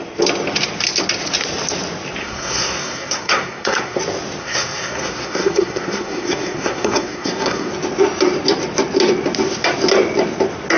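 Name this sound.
hand tools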